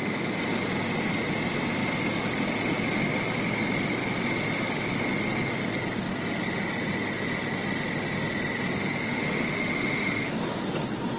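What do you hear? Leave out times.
Yamaha VMAX1200's V4 engine running under way, heard from an onboard camera on the motorcycle.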